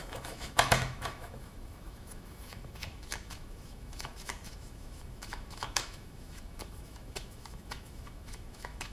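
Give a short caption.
Tarot deck being shuffled by hand: irregular short flicks and rustles of the cards.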